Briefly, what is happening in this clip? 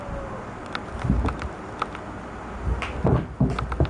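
A cat moving about inside a clear plastic storage box, its body and paws knocking against the plastic in a dozen or so sharp, uneven knocks.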